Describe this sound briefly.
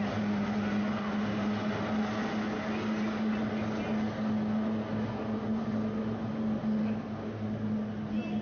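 Kyotei racing boats' two-stroke outboard motors running flat out as they race, several engines blending into one steady drone.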